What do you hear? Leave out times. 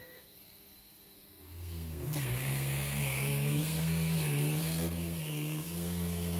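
Home-built CNC router engraving acrylic with a Kress spindle and a 90-degree V-bit. Its motors give two long, loud stretches of whine that shifts in pitch.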